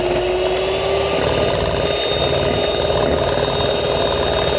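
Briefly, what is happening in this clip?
Electric hand mixer running steadily with its twin wire beaters whipping cream in a glass bowl.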